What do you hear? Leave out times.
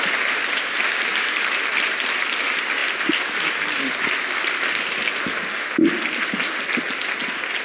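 Theatre audience applauding, a dense, even clapping that slowly dies down.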